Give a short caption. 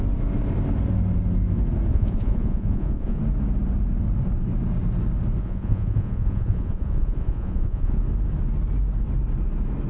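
2013 Ford Mustang's 3.7-litre V6 engine heard from inside the cabin, running under light throttle over steady tyre and road rumble.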